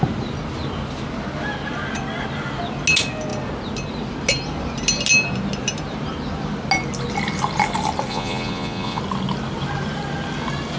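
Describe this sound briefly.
A swing-top glass bottle of homemade ginger beer being opened with a few sharp clicks.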